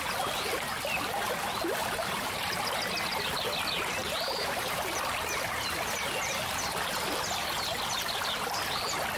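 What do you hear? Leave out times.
Flowing stream, a steady rush of water.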